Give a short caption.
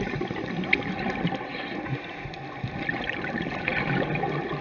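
Scuba breathing underwater: regulator breaths and bubbling exhalations, heard through a camera housing.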